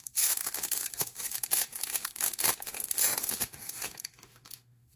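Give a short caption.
Foil wrapper of a Topps Chrome trading-card pack crinkling and tearing as it is peeled open by hand.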